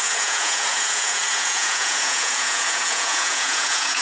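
Tyco HO-scale Burlington Northern diesel model train running on the track: a steady whirring of its small electric motor and wheels on the rails, with a few clicks near the end.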